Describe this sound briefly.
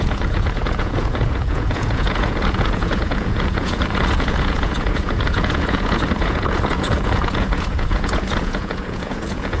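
Mountain bike descending a rough trail: wind buffeting the microphone as a steady rumble, with tyres on dirt and stones and many sharp clicks and rattles from the bike.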